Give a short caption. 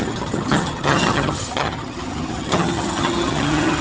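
Mack LR garbage truck with a McNeilus Curotto Can front loader working the curb: diesel engine running, air brakes hissing as it stops, and the Curotto Can's automated arm clanking and whining as it grabs and tips a cart.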